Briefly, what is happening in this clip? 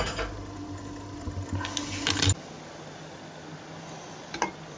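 Sharp metallic clicks and clinks, irregularly spaced, as a small diecast model car is taken apart with a hand tool, its baseplate being pried loose.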